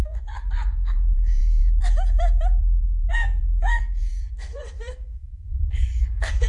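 A person laughing wildly in repeated high-pitched bursts, pausing briefly about four and a half seconds in before laughing again, over a steady low rumble.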